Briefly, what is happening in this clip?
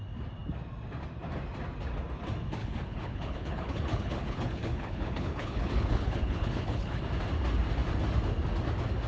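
New York City subway Q train running along an elevated track.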